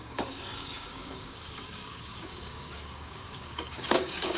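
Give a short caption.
Avalakki sandige (sun-dried flattened-rice crisps) frying in hot oil with a faint, steady sizzle.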